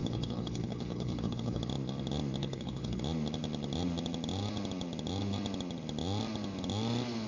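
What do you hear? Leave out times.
Small two-stroke weedwacker engine mounted in a homemade RC boat, running just after being pull-started.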